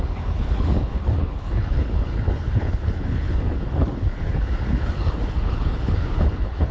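Honda Beat scooter riding along a road, heard from the rider's position: a steady low wind rumble on the microphone over the small engine and tyre noise.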